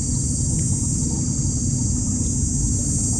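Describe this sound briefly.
Outdoor ambience: a steady, high-pitched drone of insects over a low rumble, with a few faint clicks.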